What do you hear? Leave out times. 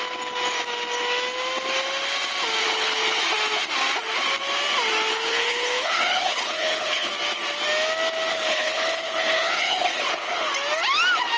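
Car engine pulling through the gears.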